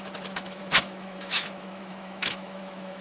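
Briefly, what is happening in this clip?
A few separate sharp knocks of sheet metal being struck with a mallet and handled on a steel workbench.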